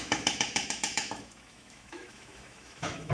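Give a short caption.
A utensil stirring stewing vegetables in a frying pan.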